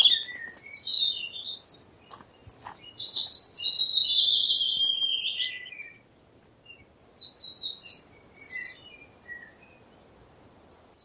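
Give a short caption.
Small songbirds chirping and singing in quick twittering phrases.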